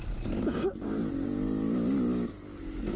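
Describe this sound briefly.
Dirt bike engine revving up and down over and over.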